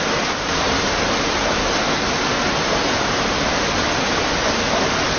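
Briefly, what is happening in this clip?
Steady rain, a dense and even hiss with no breaks or single drops standing out.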